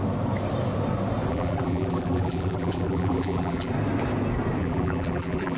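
Gas-fired puffed-rice (murmura) roaster machine running: a steady low hum with scattered short sharp clicks.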